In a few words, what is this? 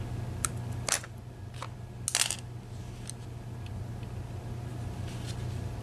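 lock parts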